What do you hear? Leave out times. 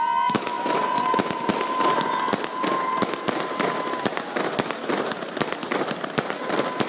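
Aerial fireworks bursting overhead: a dense run of rapid bangs and crackles throughout.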